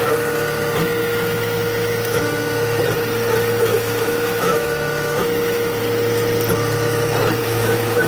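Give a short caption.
Ultimaker 3D printer running: its stepper motors whine in tones that switch on and off and jump between a few pitches as the print head moves, over a steady hum.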